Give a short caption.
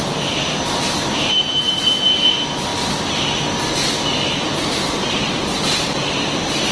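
Eight-colour rotogravure printing press running steadily.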